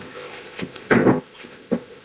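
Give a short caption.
Handling sounds of a photo print being slid into a clear plastic frame: paper rubbing on the plastic and a few light knocks, spaced irregularly.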